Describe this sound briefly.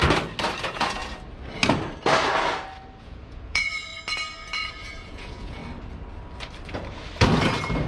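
Scrap being thrown down: a string of hard clanks and crashes at irregular intervals.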